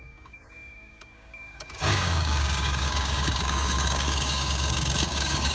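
Volvo 240 heater blower motor switched on at its highest setting about one and a half seconds in, running pretty loud with a steady low hum and rushing air. The owner puts the noise down to something rattling or rubbing against the fan.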